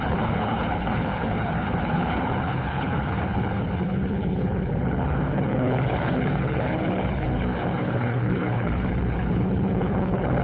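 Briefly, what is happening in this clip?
Propeller-driven aircraft engines running steadily on an aircraft carrier's flight deck, heard on an old film soundtrack that sounds muffled.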